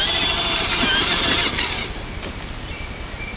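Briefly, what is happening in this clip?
Battery-powered toy ride-on quad running, its small electric motor and gearbox whining as the plastic wheels roll on asphalt. It comes in two spurts.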